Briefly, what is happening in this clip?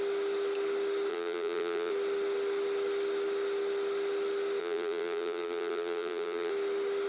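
Chicken breast pieces shallow-frying in hot oil in a pan, a steady sizzle over a constant hum.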